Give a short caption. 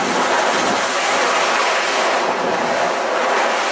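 Sea water rushing and splashing along the hull of a moving catamaran, with wind on the microphone; a steady rush that swells and eases.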